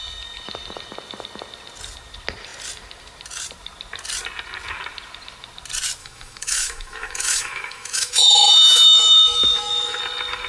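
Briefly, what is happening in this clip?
Metallic percussion: sparse light taps and clicks.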